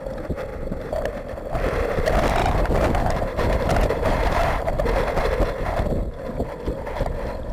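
Storm wind buffeting the outdoor camera's microphone in heavy rain: a dense, loud rushing noise broken by many sharp crackles, growing louder about one and a half seconds in.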